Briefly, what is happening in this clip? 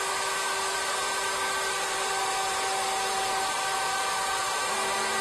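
Router on a homemade CNC machine running at speed as its bit cuts grooves into a wooden board: a loud, steady, high-pitched whine over hiss.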